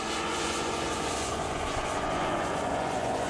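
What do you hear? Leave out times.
Propeller engine of a radio-controlled aerobatic model airplane running as it flies past.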